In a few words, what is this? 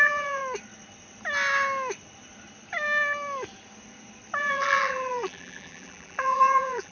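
cat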